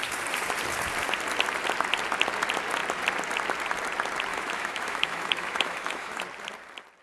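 Audience applauding, dense clapping that fades away in the last second or so.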